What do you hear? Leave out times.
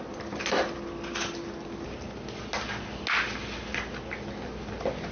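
Cane Corso gnawing a giant knotted chew bone.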